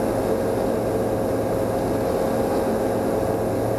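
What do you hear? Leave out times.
Czech Sport Aircraft PS28 Cruiser's Rotax 912 engine and propeller running at takeoff power through the takeoff roll and climb-out. Heard from inside the cockpit as a loud, steady hum that holds one pitch.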